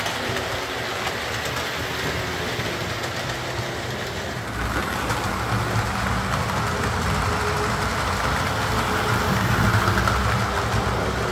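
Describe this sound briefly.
Hornby OO gauge Class A4 Mallard model locomotive, motor in the locomotive, running around the layout with coaches: the steady hum of the motor and the rolling of the wheels on the track. It has just been repaired and is running again.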